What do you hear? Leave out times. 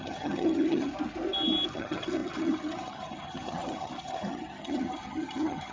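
Belt-driven rag-shredding machine running, tearing old cloth into stuffing and blowing it into a mesh bag: a steady rushing whir with an uneven low churning and a constant hum.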